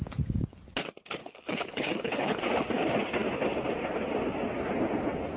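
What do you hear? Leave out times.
A balloon popped inside a concrete cooling tower.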